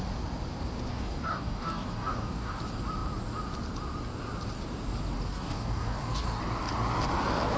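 A crow caws in a quick run of short, repeated caws, about three a second, for a couple of seconds. Steady traffic and wind noise run underneath, and a vehicle swells past near the end.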